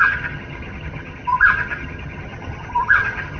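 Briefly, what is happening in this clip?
Yellow-crowned gonolek calling.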